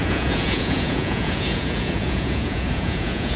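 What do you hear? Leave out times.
Freight cars of a long mixed train rolling past on a curve: a steady low rumble of wheels on rail.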